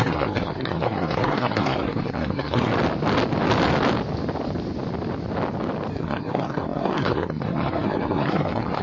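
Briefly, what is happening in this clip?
Strong wind buffeting a phone microphone in a steady, loud rush, with ocean surf breaking on a pebble beach underneath.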